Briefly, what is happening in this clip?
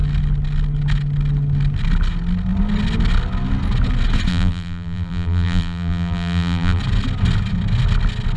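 A 2006 Acura RSX Type-S's 2.0-litre K20 four-cylinder engine is heard from inside the cabin, running through an AEM cold air intake and Invidia Q300 exhaust under hard acceleration.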